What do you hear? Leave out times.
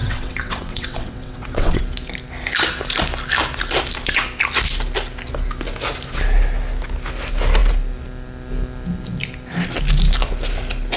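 Close-miked biting and chewing of a slice of veggie pizza, with crunchy bites coming at irregular intervals.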